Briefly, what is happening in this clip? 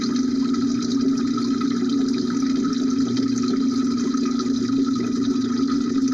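Water of a homemade cement fountain's cascade, heard from underwater through the glass jar holding the phone: a steady, unbroken rush.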